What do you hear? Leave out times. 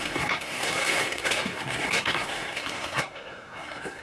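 Plastic packaging bag crinkling as cables are handled and pulled out, with a few sharp clicks and knocks.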